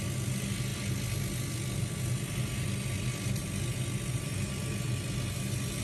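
Laser cutting machine running while it cuts acrylic plates: a steady low hum over an even hiss.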